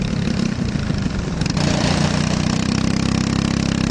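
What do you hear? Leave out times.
Briggs & Stratton LO206 single-cylinder four-stroke kart engine at racing speed, heard close from on board the kart.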